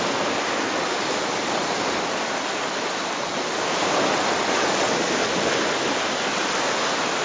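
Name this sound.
wind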